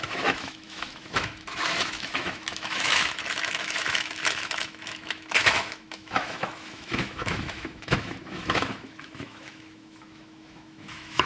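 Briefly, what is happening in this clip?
Groceries in plastic bags and a mesh onion sack being handled and set down on a kitchen counter: crinkling plastic and knocks, over a steady low hum.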